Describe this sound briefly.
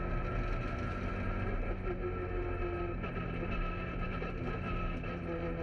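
Peugeot 208 R2 rally car at full stage pace, heard from inside the cabin: its 1.6-litre four-cylinder engine revving hard and climbing up through the gears.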